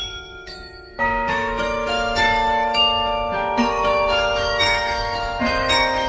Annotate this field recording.
The Gembloux carillon, played by Gilles Lerouge, a carillon player coming from France (Saint-Amand-Les-Eaux). Recorded inside the belfry by Emmanuel Delsaute.